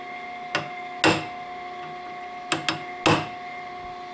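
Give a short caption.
Hammer striking a blunt-nosed chisel held against a camshaft, peening the shaft's low side to expand the metal and bring it straight.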